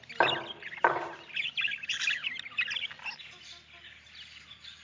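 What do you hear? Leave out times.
Lutino exhibition budgerigars chattering and chirping.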